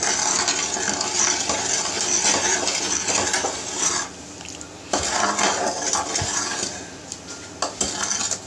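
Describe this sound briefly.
A metal ladle stirring thick tamarind chutney in a metal pan, scraping and knocking against the pan over and over.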